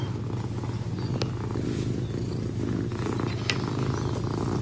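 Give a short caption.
Domestic cat purring steadily while its chin and cheeks are scratched.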